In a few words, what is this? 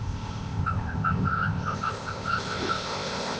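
cockatiel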